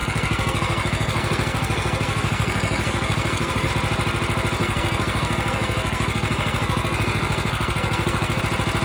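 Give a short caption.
Portable band sawmill's gas engine running steadily as the blade cuts along a log, the saw head pushed down the track by hand.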